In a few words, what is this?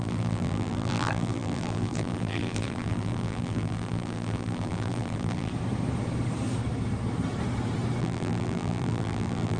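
hum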